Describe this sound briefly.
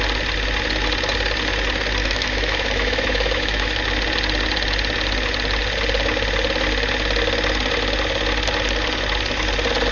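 Film projector running during the film transfer: a steady mechanical whirr with a fast, even clatter from the film mechanism.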